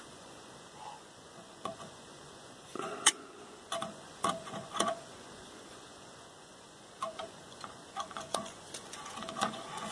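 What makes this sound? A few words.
soldering work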